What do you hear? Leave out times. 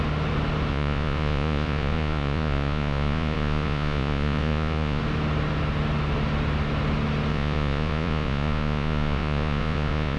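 Cessna 152's four-cylinder Lycoming engine and propeller droning steadily in cruise flight, heard inside the cabin together with airflow noise.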